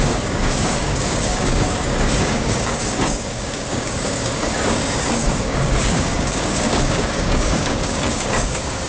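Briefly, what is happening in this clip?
Wohlenberg 44FS50 three-knife trimmer and its conveyors running: a steady mechanical clatter with rapid, repeated clicking.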